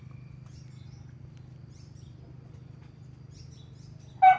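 Small birds chirping faintly on and off over a steady low hum. Near the end comes one short, loud pitched cry.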